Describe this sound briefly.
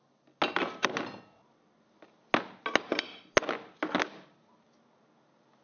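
Steel pipe vise parts clinking and clattering as they are set down in a plastic bin and land on one another. This happens in about a dozen separate bursts of sharp knocks with brief metallic ringing, separated by short pauses.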